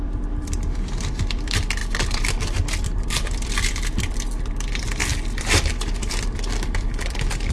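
Foil wrapper of a Pokémon trading card booster pack being peeled and torn open by hand: a dense run of crinkles and crackles, busiest in the middle, with one louder crack about five seconds in.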